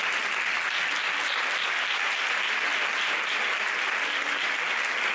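Audience applauding steadily in a large room, cut off suddenly at the end.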